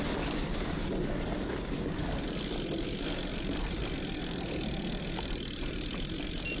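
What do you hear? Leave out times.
Cannondale Topstone gravel bike rolling along a dirt forest trail: steady tyre noise over dirt and leaves with small knocks and rattles over bumps, and wind rumbling on the action-camera microphone.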